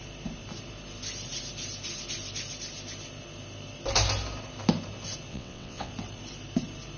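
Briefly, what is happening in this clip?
Hands rolling pieces of soft yeast dough into balls over a floured wooden board: quiet rubbing and rustling, with a few light knocks as balls are set down.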